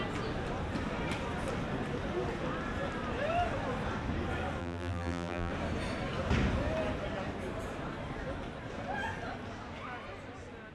Place d'Armes, Uewerstad, Luxembourg - murmur of voices
murmur of many voices, from restaurants and cafes, heard on Place d'Armes.
(Olympus LS5, Primo EM172)